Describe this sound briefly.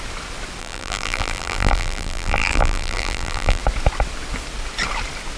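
Sharp knocks and clicks as a bluefish and a wire umbrella rig are handled against a plastic kayak.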